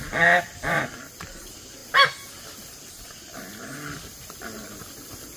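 Domestic geese honking: a quick run of three loud calls at the start, a single loud call about two seconds in, then softer, lower calls.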